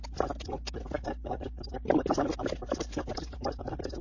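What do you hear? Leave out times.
Flat file of a Swiss Army knife scraping around the inside of a cut copper pipe end in short irregular strokes, deburring it, over a steady low hum.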